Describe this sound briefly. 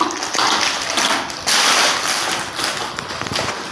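Plaster of Paris and Home Charm wall filler being stirred by hand in a plastic bucket: irregular taps and knocks against the bucket's sides, with scraping in between.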